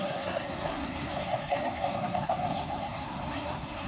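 Tap water running into a container from a bathroom sink faucet, the note of the filling rising steadily as the container fills.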